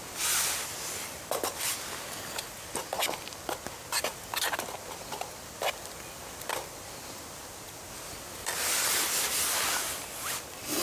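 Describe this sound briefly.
A metal spork clicking and scraping against a metal cooking pot while thick lentil soup is stirred, in scattered short strokes. Soft rustles of a jacket sleeve come in between.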